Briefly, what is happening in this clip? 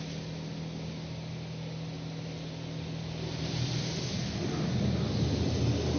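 PDQ LaserWash 360 Plus touchless car wash spraying high-pressure water over the car, heard from inside the cabin, over a steady machine hum.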